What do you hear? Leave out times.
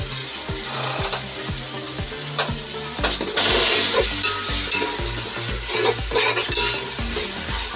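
Onion-and-spice masala with freshly added yogurt sizzling in hot oil in a metal pot, stirred with a spatula that scrapes the pot.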